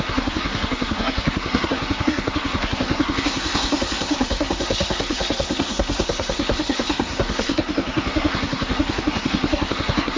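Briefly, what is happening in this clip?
Mobile circular sawmill (serkel keliling) running: its engine beats steadily and fast while the circular blade rips a log into boards.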